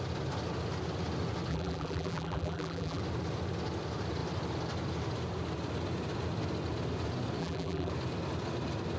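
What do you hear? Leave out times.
Combine harvester running steadily under load while cutting rice: a continuous drone of the engine and the header and threshing machinery, heard close up from the operator's platform.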